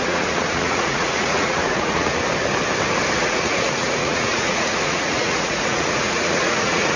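Heavy rain pouring down, a loud, steady hiss.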